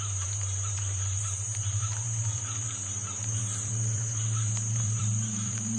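Ambient relaxation soundtrack: a steady, high cricket-like chirring with faint small chirps, over a low sustained drone that swells about halfway through.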